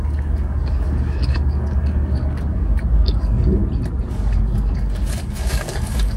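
A person chewing a mouthful of taco close to the microphone, with small soft crunches, over a steady low hum; a brief hummed voice sound near the end.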